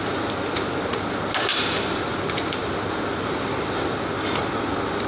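Steady workshop background noise, with a couple of short sharp clicks about one and a half seconds in and a few faint ticks as hand tools are handled in the engine bay.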